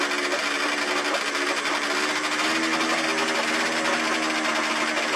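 A 1970s snowmobile's small two-stroke engine running steadily at a fast, buzzing idle, its pitch wavering slightly; the old engine has finally started.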